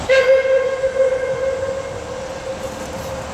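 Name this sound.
train whistle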